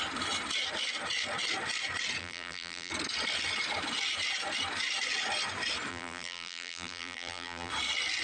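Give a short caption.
Hand turning chisel cutting into a large wooden blank spinning on a lathe.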